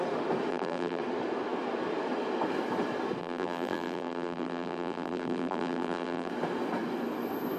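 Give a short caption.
Passenger train pulling out of a station, heard from aboard the carriage: a steady rumble of wheels on the track with clicks over rail joints and switches.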